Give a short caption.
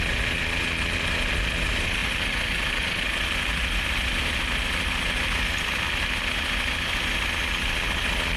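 Helicopter engine and rotor running steadily, a loud even noise with a low hum.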